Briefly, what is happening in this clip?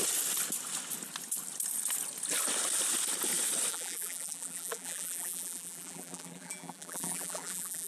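Water splashing and sloshing in bursts as a large catfish thrashes at the surface while being landed.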